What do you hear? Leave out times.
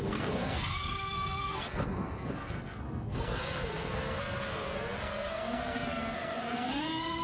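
FPV quadcopter's brushless motors whining over a hiss of rushing air, the pitch rising and falling with the throttle.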